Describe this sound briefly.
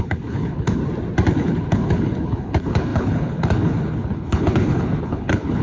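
Aerial firework shells bursting in a rapid, continuous barrage.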